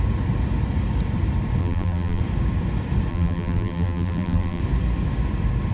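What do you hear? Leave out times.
Steady cabin noise inside an Airbus A320-200 airliner descending on approach: a deep, even rumble of the engines and airflow, with faint steady tones above it.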